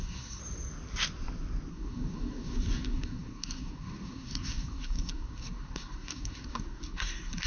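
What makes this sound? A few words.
knife chopping wood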